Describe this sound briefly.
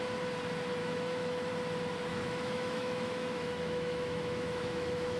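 Engine of a small tracked biomass harvester running steadily with a strong, steady whine while its tipping bin is lowered after dumping a load and the machine moves off.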